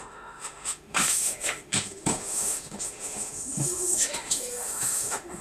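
A sheet of paper being handled and folded in half, with a few short crisp rustles and scrapes between about a half and two seconds in. A faint voice murmurs quietly at times.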